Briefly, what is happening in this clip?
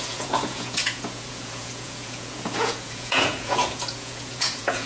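A wooden spoon scooping thick egusi soup from a metal pot into a ceramic bowl: soft scraping and a few sharp knocks of spoon against pot and bowl.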